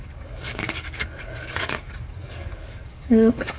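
Light handling noise of a booklet being held and opened: two short sharp ticks about a second apart. A brief voiced 'mm' comes near the end.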